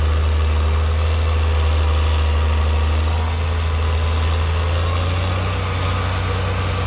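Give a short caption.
Caterpillar 120H motor grader's diesel engine running hard with a heavy low sound.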